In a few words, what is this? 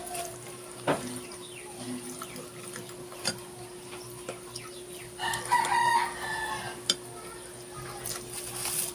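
rooster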